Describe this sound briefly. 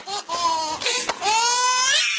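A person laughing hysterically in rapid, high-pitched bursts that climb into a long rising squeal.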